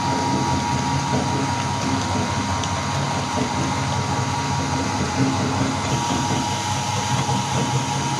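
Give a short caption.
Electric meat grinder running steadily under load, grinding colored Oreo cookies through its auger and cutting plate: a continuous motor hum with a steady high tone on top.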